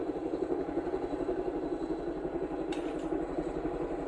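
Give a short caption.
Boeing CH-47 Chinook tandem-rotor helicopter flying past with a slung load, its rotors beating in a fast, steady thud that slowly grows fainter.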